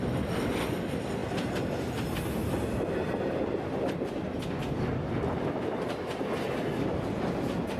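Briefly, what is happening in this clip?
SSR T-class diesel locomotives approaching.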